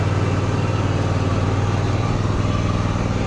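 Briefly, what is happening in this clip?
John Deere X300R lawn tractor engine running steadily under load as the tractor pushes snow with a front blade.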